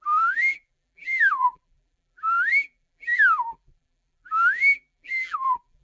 Sound effects > Human sounds and actions
A sound of me whistling up and down multiple times.
down, whistling